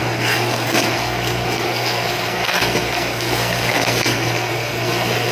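Black plastic courier mailer being torn and pulled open by hand, a few short crinkling rustles of plastic about a second or so apart.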